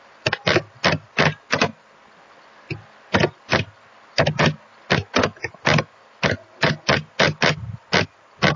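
Computer keyboard being typed on: a run of separate sharp key clicks, a few a second, with a pause of about a second and a half after the first handful.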